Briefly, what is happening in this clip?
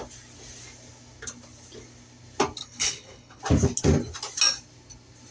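Irregular light clicks and taps of needle-nose pliers and wires against the sheet-metal housing of an electric baseboard heater.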